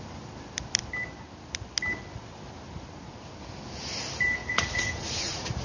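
Two pairs of sharp clicks, each followed by a short high beep, as the lock button is pressed twice to trigger the X-LINK 500L remote starter. About two seconds later its piezo buzzer gives a quick run of beeps, signalling that it is preparing to start the engine.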